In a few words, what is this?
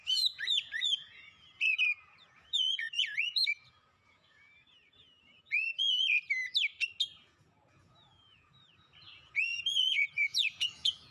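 magpie-robin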